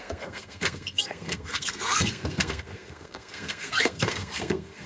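Spare wheel being wrestled out of a VAZ-2101's trunk: rubber tyre scraping and squeaking against the trunk's metal, with knocks and thumps as the wheel shifts. Quick rising squeaks come about a second in and again about four seconds in.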